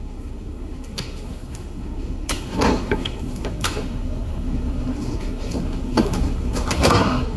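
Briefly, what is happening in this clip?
Claw hammer knocking against a wooden built-in shelf as boards are pried and pulled loose.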